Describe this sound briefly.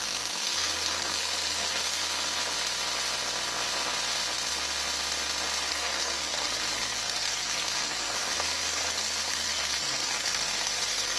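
MIG welding arc laying a bead on quarter-inch steel plate: a steady sizzle. The welder is running a little cold.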